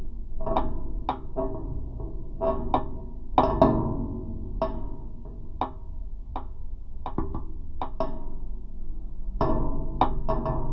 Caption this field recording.
this is some kind of "sign" sound to me. broken lamp pole in the park. when there;s wind and I pass by, I always stop to listen it